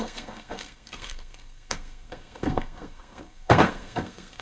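Foil packs of Panini Prizm NBA trading cards crinkling and rustling as they are handled and stacked on a table, with one louder crinkle about three-quarters of the way through.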